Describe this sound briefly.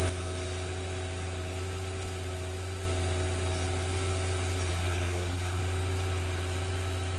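New Holland T6.130 tractor's diesel engine running steadily under load while pulling a Baldan 24-disc offset harrow, a low steady drone. Its loudness jumps up and down several times.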